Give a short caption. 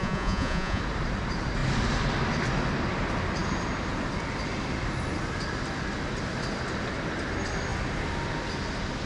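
Steady low rumbling background noise.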